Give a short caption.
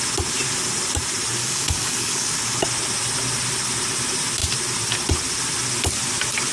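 Hatchet chopping and splitting kindling on a wooden stump chopping block.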